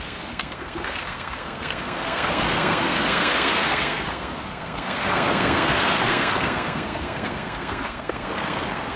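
Small ocean waves washing in at the shoreline: a rushing surf that swells and fades in slow surges every few seconds.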